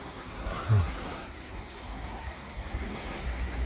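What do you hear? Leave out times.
Gentle surf washing onto a sandy beach, with a low rumble of wind on the microphone.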